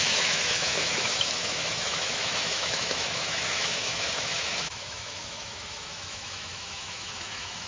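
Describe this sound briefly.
Spatula scraping and knocking in a cooking pan as spice paste is stirred in oil.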